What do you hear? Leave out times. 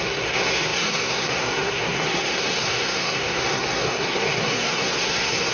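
AgustaWestland AW139 helicopter's twin turboshaft engines and main rotor running steadily on the ground with the rotors turning, as for a hot load.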